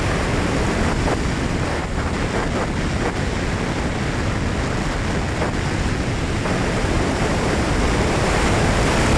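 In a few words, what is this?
wind noise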